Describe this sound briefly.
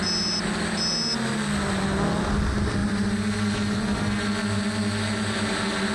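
DJI F450 quadcopter's brushless motors and propellers droning steadily, heard from the onboard camera.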